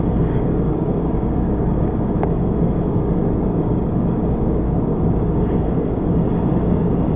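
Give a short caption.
Steady low rumble of a car in stopped traffic, heard from inside the cabin.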